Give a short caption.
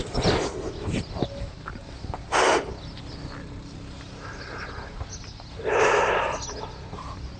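A horse moving about a sandy round pen.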